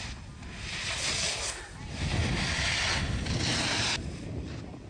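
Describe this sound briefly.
Snowboard edges carving through slushy spring snow.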